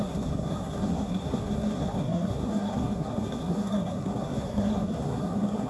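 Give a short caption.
Stone rotary hand quern (Roman-type hand mill) grinding grain.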